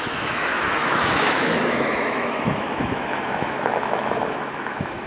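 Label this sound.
jet aircraft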